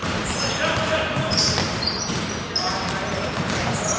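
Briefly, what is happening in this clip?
Basketball being dribbled on a hardwood gym floor, with indistinct voices of players and spectators calling out in a large echoing hall.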